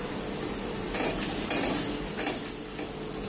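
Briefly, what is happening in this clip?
Ground pepper masala being stirred into frying onions in a stainless steel frypan with a spatula: several short scraping strokes against the pan over a light sizzle.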